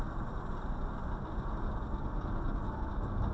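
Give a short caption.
Steady road noise and engine hum of a moving car, heard from inside the cabin through a dash cam's microphone.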